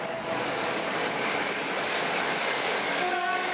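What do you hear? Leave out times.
Passenger coaches of a train hauled by an EP05 electric locomotive rolling past close by: steady wheel and rail noise.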